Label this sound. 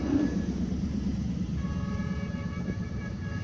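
car engine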